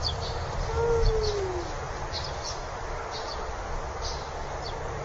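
A cat's low, drawn-out warning yowl in a standoff with another cat: a long held moan that slides down in pitch about a second in, starting up again near the end.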